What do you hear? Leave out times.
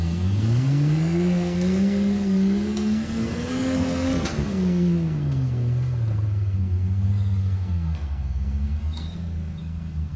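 Jeep engine revving hard.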